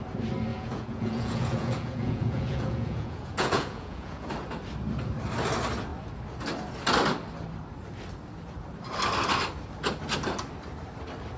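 Street ambience on a rain-wet city sidewalk: a low traffic rumble, with several short, loud, noisy bursts about three and a half, five and a half, seven and nine and a half seconds in.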